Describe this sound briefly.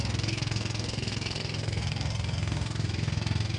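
Engine of a motorized outrigger boat running steadily underway, a loud, even drone.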